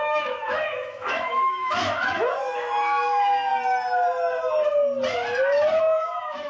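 A husky howling along with recorded huskies howling from a TV. Several long howls overlap at different pitches, and one long howl slides slowly down in pitch through the middle.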